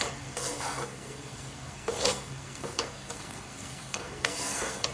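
Spatula stirring and scraping wheat flour roasting in ghee in a steel kadhai, with a soft sizzle. Short scrapes come irregularly, about once a second.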